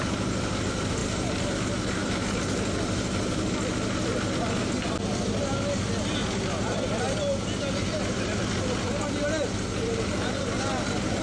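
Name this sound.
concrete mixer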